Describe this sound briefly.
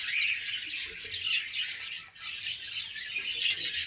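Budgerigars chirping and chattering continuously, many overlapping high, raspy chirps.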